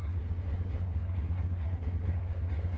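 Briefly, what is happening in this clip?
Metra MP36PH-3S diesel locomotive standing at a stop with its engine running: a deep, steady drone.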